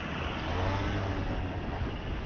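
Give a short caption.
Suzuki LT80 ATV's small two-stroke single-cylinder engine running, revving up and falling back over and over, its pitch rising and dropping with each change of throttle.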